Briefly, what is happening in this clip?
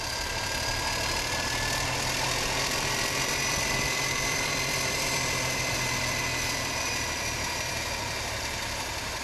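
Caterpillar D9 crawler tractor's diesel engine running steadily while it tows a pull-scraper cutting through dirt.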